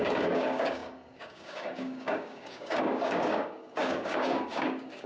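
Rusty cut-out floor pan from a 1972 Chevy Nova being slid and scraped back and forth over a new steel replacement floor pan, sheet metal rubbing on sheet metal in about five strokes.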